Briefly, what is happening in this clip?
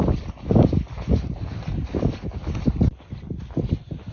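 Wind buffeting the microphone in uneven gusts.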